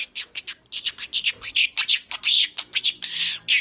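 Budgerigar chattering: a fast run of short, high chirps and scratchy warbles, with a wavering squawk near the end.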